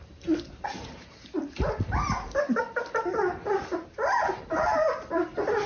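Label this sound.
puppy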